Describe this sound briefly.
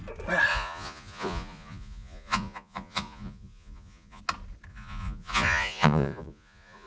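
Irregular clunks, taps and scrapes of hands and pliers working on PVC sink drain pipes and their plastic slip nuts, with short bursts of rubbing noise.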